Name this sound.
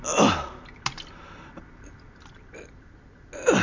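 human voice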